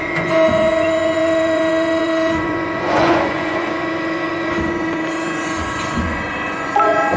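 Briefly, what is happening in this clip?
Steady machine hum of several held tones from a running CNC press brake's servo-hydraulic system.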